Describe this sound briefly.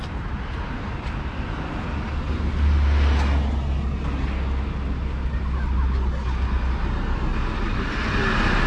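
City street traffic: vehicles passing.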